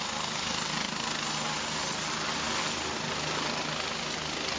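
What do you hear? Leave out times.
Bell 429 twin-turbine helicopter hovering low over a helipad and setting down on its skids, its rotor and turbines running loudly and steadily.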